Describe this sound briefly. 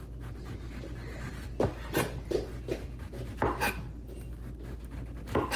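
Chef's knife slicing the rind off a whole orange and knocking down onto a cutting board.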